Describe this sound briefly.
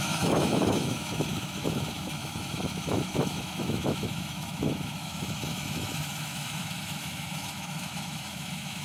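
Tractor diesel engine running under load, driving a mounted power reaper that cuts standing millet stalks.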